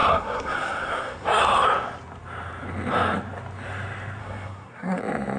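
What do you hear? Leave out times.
A man gasping for breath.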